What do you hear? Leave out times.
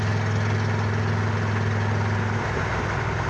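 1967 Dodge Coronet's straight-piped 318 V8 running at cruise, heard from inside the cabin: a loud, steady, deep exhaust note.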